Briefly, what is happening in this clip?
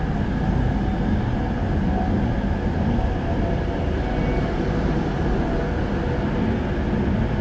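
Virgin Trains Class 390 Pendolino electric train running past into the platform, with a steady rumble of wheels on rails.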